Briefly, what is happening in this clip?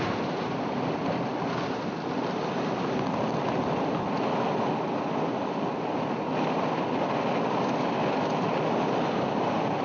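Steady rush of wind and road noise from a car driving along a road, with no distinct events.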